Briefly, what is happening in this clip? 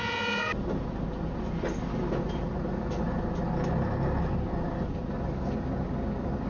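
Scania double-decker bus engine running as the bus approaches, with a whine that rises in steps.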